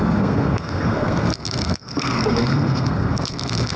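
A small crunchy item crushed between the fingers close against the ear of a binaural dummy-head microphone, giving sharp crackling crunches in short clusters: one about a second in, then a burst around two seconds and another near the end.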